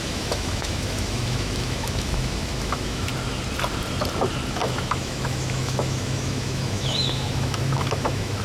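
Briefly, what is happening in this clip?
Woodland ambience: birds chirping now and then over a steady outdoor hiss.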